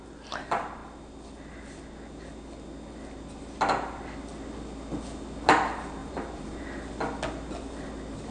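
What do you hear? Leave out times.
Hands kneading a ball of pizza dough in a glass mixing bowl: scattered soft knocks and thuds as the dough is pressed and pushed against the glass.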